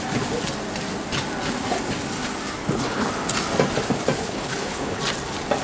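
Jianbing crepe sizzling on a hot round griddle while metal spatulas scrape over it, spreading the shredded-vegetable filling, with scattered light clicks of the spatulas against the griddle.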